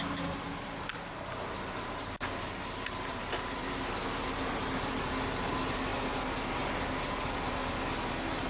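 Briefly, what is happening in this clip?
A vehicle engine idling steadily, a low hum under outdoor noise.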